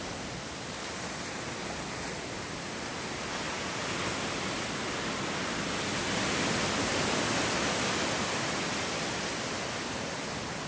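Ocean surf washing onto a beach and against a breakwater: a steady rush of noise that swells in the middle and then eases.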